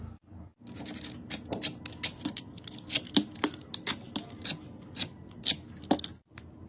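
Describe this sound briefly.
Hands working the stripped end of a USB cable.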